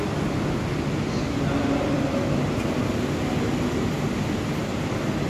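Steady low rumbling background din with a faint hiss and no distinct events.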